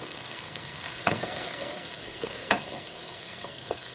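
Wooden spatula scraping and knocking against a hot frying pan as fried chickpeas, peas and corn are pushed out into a bowl, over the steady hiss of the pan still sizzling. Two sharper knocks with a short ring come about a second in and near the three-second mark, with lighter taps after.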